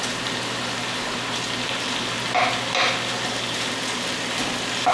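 Ground beef frying over medium-high heat in an enameled Dutch oven with onions and garlic: a steady sizzle while a wooden spatula breaks the meat up. Three short knocks of the spatula against the pot, two close together a little after two seconds in and one near the end.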